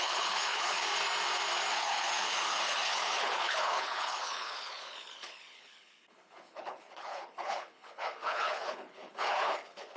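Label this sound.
electric drill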